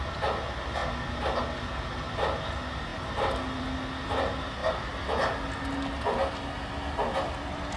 At a temporary house building made of found material by japanese artist Shinro Ohtake. The sound of a mechanic inside the building that also triggers an electric motor that scratches an amplified guitar. Also to be heard: steps on stones by visitors that walk around the building.
soundmap d - social ambiences, art places and topographic field recordings